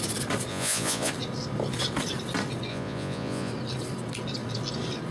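Pencil scratching on sketchbook paper in short, quick strokes, loudest in a cluster of three about a second in, then a few lighter strokes.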